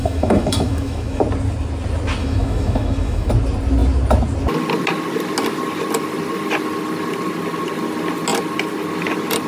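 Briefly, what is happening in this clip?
Plastic packaging of a frozen corndog bag crinkling as it is handled.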